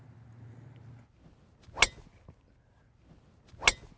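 Driver head striking a golf ball off a tee: a short, sharp click about two seconds in, and a second similar click just before the end.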